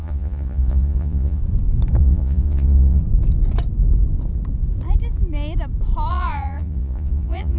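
Wind buffeting the microphone in a steady low rumble, with a few sharp clicks. From about five seconds in comes high-pitched, wavering vocalizing, a drawn-out squeal-like "ooh" rising and falling in pitch, repeated near the end.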